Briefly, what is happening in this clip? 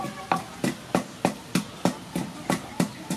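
Wooden pestle pounding chilies in a heavy wooden mortar.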